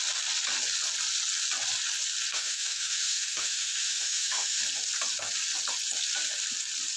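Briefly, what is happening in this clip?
Tomatoes, onions and garlic sizzling in hot oil in an aluminium kadai, with a wooden spatula scraping and knocking against the pan as they are stirred.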